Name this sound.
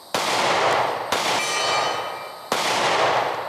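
pistol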